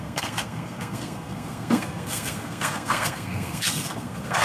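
Cardboard boxes of shotgun shells being handled and moved, with one sharp knock about two seconds in and a few lighter taps and rustles around it.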